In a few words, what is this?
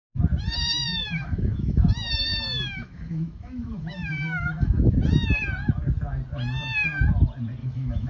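dog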